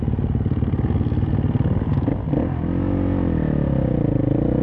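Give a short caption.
Dirt bike engine revving up and down while riding over sand.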